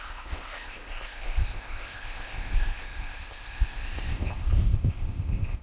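Wind buffeting the microphone over the rumble of a motorcycle riding along a rough dirt road. It grows louder about one and a half seconds in.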